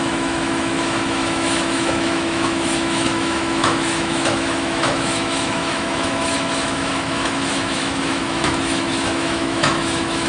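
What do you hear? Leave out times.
Footfalls of a torque-controlled humanoid robot walking on a hard floor.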